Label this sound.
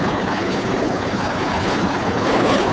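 train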